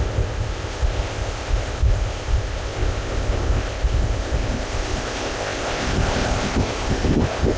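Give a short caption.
Gusty hurricane wind from Hurricane Ian, with wind buffeting the microphone in low rumbles.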